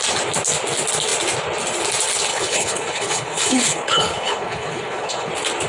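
Plastic biscuit wrappers crinkling and crackling as they are torn open by hand, in scattered small clicks. A brief clink about three and a half seconds in, like a biscuit set down on a ceramic plate.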